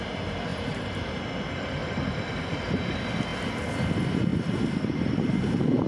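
Diesel-electric locomotive running, a steady engine drone over a low rumble that grows louder in the second half.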